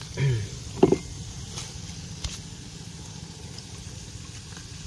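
An engine running steadily with a low hum, with two short vocal sounds from a person about half a second and a second in.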